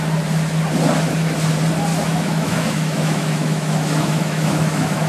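Steady low drone of a fire engine's pump engine under a broad hiss of a hose stream and steam on a burning car.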